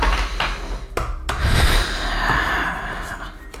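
Tarot cards being handled and slid against each other as the deck is fanned out: a soft rustle that swells about one and a half seconds in and then fades.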